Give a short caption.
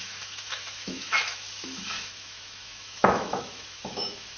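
Chicken pieces sizzling as they fry in a stainless steel AMC wok, with a wooden spatula scraping and knocking against the pan as the meat is stirred.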